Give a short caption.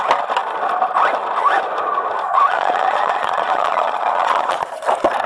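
Electric motor and drivetrain of a Traxxas Stampede 4x4 RC truck whining, the pitch rising and falling with the throttle, over rough grass with knocks and rattles from the chassis, heard from a camera mounted on the truck's cab.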